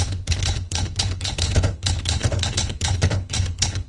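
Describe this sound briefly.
Typewriter keys clattering in rapid runs of strokes, pausing now and then between lines.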